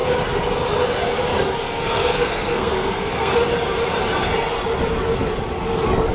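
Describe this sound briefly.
Passenger train hauled by an ЭП1М electric locomotive passing close by.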